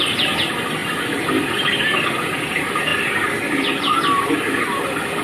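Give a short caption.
Birds chirping.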